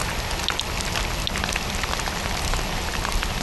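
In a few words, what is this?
Geiger counter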